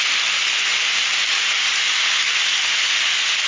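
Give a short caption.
Märklin model freight train of tank wagons rolling past on the track.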